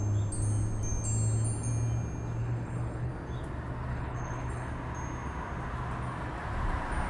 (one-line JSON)
{"title": "Ditmars Steinway, Queens, NY, USA - Wind Chimes On A Front Porch", "date": "2017-03-03 12:25:00", "description": "Wind Chimes On A Front Porch", "latitude": "40.77", "longitude": "-73.90", "altitude": "13", "timezone": "America/New_York"}